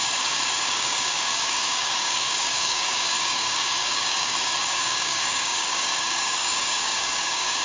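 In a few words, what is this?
heat gun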